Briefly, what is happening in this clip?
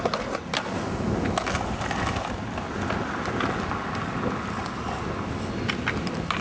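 After a moment of silence, skateboard wheels rolling over concrete pavement: a steady rumble with sharp clacks here and there.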